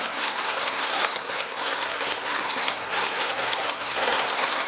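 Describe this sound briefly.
Large crowd applauding: dense, continuous clapping from many hands, steady throughout.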